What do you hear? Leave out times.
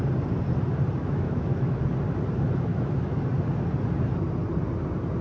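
Steady cabin noise inside an Airbus A330-900neo in flight: an even, low rush of airflow and engine drone that does not change.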